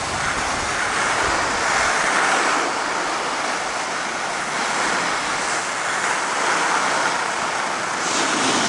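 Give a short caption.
Steady rushing scrape of a snowboard sliding over packed snow while riding downhill, with wind buffeting the microphone.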